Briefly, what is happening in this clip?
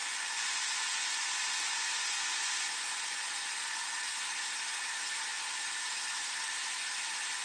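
Harrison M300 metal lathe running at a steady speed, facing the back of a brass workpiece.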